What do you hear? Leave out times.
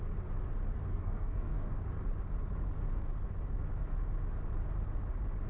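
Steady low rumble of a car driving on a paved road, heard from inside the vehicle.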